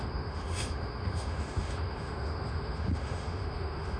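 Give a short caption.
Steady, high-pitched chorus of night insects running throughout, with scattered small clicks.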